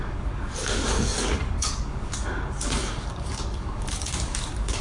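Mantis shrimp shell being cracked and peeled apart by hand, an irregular run of sharp snaps and crunchy crackles.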